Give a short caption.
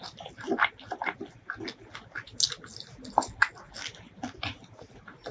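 Close-miked eating of spicy fried chicken wings and white rice by hand: irregular crunching bites, crackles and wet chewing, with sharp clicks spread throughout.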